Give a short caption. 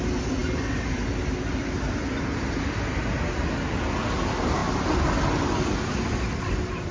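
Steady mechanical hum of a vehicle over city street noise.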